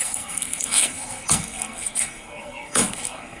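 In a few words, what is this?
chopping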